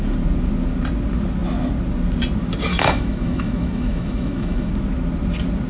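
Small metal card tin being handled and opened: faint taps and scrapes, then one sharp metallic click about halfway through as the lid comes open.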